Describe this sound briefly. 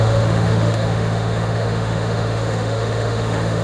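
Farm tractor's diesel engine running hard under heavy load, hauling a full sugarcane trailer stuck in soft ground.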